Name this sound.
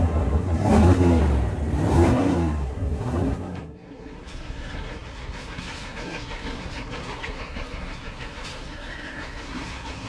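vehicle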